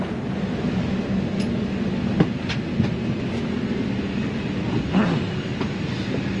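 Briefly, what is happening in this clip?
Steady mechanical hum and rumble.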